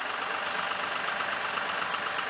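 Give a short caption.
John Deere tractor's diesel engine running steadily at an even speed, with no revving or load changes.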